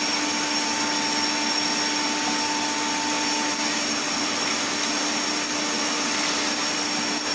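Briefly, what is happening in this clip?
Automatic pickle filling machine and its production line running: a steady, loud mechanical din with a constant hum and a higher whine that fades out and returns a few times.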